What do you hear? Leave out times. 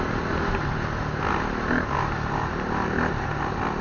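Dirt bike engines running and revving, their pitch rising and falling.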